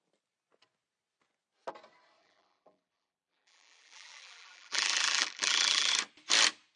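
Cordless drill driving screws into wooden boards: a knock about one and a half seconds in, then the motor starting softly and two loud runs of about half a second each, with a short final burst.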